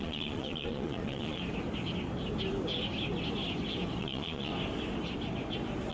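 Small birds chirping rapidly and continuously, short high chirps several a second, over a steady low background rumble.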